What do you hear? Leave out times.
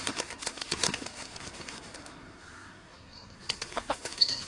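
Rooster flapping its wings and scrabbling on upholstered furniture.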